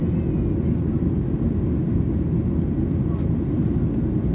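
Steady low rumble of a Boeing 737-800's CFM56 engines and the air rushing past the fuselage, heard inside the passenger cabin in flight.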